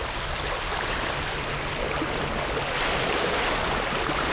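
Sea waves washing against the rocky shore, a steady rushing of water that swells briefly about three seconds in.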